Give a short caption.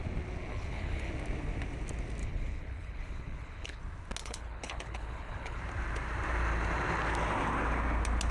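Wind rushing over a bicycle-mounted camera's microphone, mixed with road traffic noise while riding.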